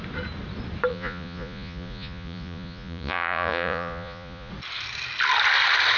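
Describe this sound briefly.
Light metal clinks of steel utensils over a wood-fire stove.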